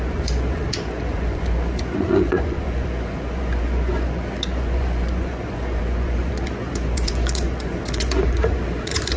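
Scattered small plastic clicks and crinkles as the plastic cap and wrapper of a Ramune marble-soda bottle are worked at with teeth and fingers. The clicks come thicker in the last few seconds, over a steady low hum.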